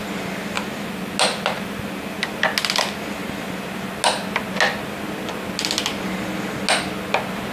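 Hand ratchet turning a timing-chain sprocket bolt: quiet single clicks, with two short runs of rapid ratchet clicks, one about two and a half seconds in and one about five and a half seconds in.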